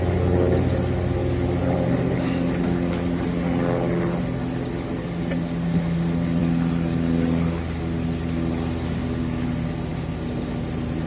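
Distant engine drone, steady with its pitch shifting slowly, over a constant high insect trill.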